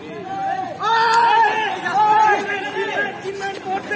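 Several voices talking and calling out over one another, with no single speaker standing out; loudest about a second in.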